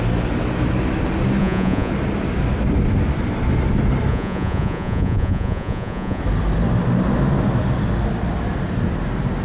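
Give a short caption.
Steady low rumbling background noise with no single clear source.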